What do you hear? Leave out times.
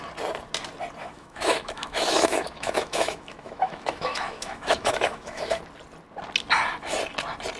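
Close-miked eating sounds: meat from a braised lamb head being torn and chewed, with wet mouth clicks and lip smacking in irregular bursts.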